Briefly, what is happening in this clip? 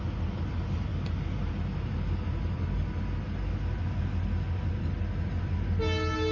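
Diesel freight locomotive approaching with its engine running as a steady low rumble.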